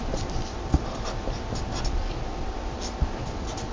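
Marker pen scratching on paper in short, quick strokes as a formula is written, over a steady background hiss.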